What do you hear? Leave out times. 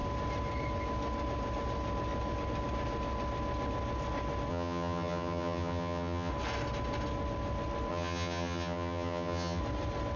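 Locomotive engine running, heard from inside the cab.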